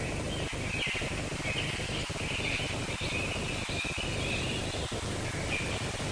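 Birds chirping faintly, with scattered calls over the steady hiss and low hum of an old film soundtrack.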